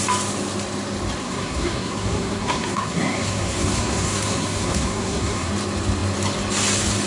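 Pork roast sizzling in its roasting pan in the open hot oven, a steady hiss over a low constant hum, with a few light clinks of a metal ladle against a steel jug as the pan juices are scooped out.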